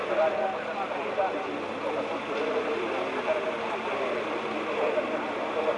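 GT race car engines running out of sight, a steady wavering drone, with voices mixed in.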